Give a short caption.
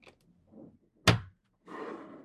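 Small neodymium magnetic balls clicking sharply as they snap onto one another, irregularly and many times, with stretches of the balls rubbing and rolling against each other and the table as rows are pushed into place.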